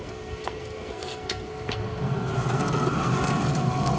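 Weber SmokeFire pellet grill in shutdown mode with a grease fire burning inside: a steady hum, then about two seconds in a louder low rumble sets in, with scattered crackles.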